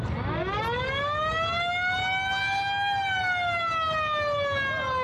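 Siren on a vintage military ambulance sounding one long wail. It winds up in pitch over about three seconds, peaks, then slowly winds back down.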